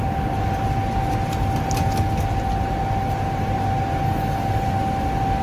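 Steady machine hum and rushing noise with a constant high whine running through it, the running din of kitchen equipment.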